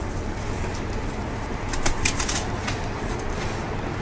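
Knife slicing through a half onion held in the hand, a few quick sharp cuts about two seconds in, over a low steady hum.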